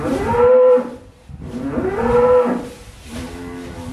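Dutch Belted (Lakenvelder) cattle mooing: three long calls, the third quieter and lower than the first two.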